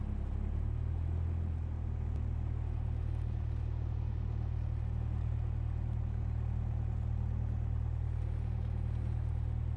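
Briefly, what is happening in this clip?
Cessna 172 Skyhawk's piston engine and propeller running steadily, a loud low drone heard inside the cockpit.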